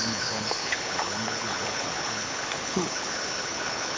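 Steady high-pitched insect chirring with a faint hiss underneath and a few light ticks, over a low wavering tone in the first half.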